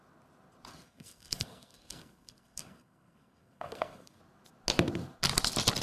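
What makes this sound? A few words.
paper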